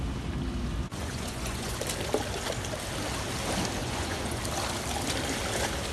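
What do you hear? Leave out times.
Harbour water lapping and sloshing among the rocks of a stone seawall, with wind on the microphone.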